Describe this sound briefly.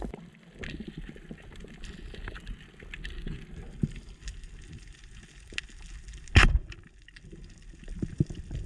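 Muffled underwater water noise picked up by a diver's camera.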